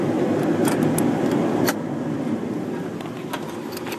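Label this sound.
truck engine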